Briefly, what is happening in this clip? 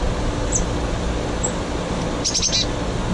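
Small songbirds calling.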